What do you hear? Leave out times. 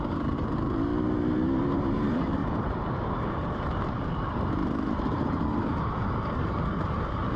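2017 KTM 300 EXC's two-stroke single-cylinder engine being ridden, its revs climbing and dropping again and again as the throttle is opened and closed.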